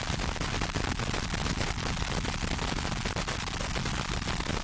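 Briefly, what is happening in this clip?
Loud, steady static hiss filling the sound track, even and unchanging, with no speech over it.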